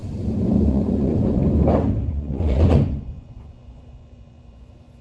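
Passenger train's sliding doors working at a station stop: a sudden start, about three seconds of loud rumbling as the doors slide, and a sharper knock near the end as they stop.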